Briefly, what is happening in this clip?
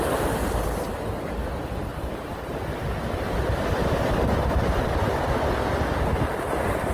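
Small sea waves breaking and washing over a flat rock shore, the hiss of the surf rising and falling in slow surges, with wind buffeting the microphone.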